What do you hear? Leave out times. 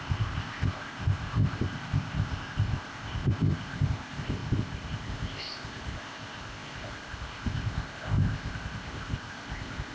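Irregular low thumps and rumble on the microphone over a steady low hum, with no speech.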